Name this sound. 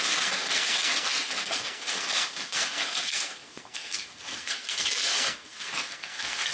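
wrapping paper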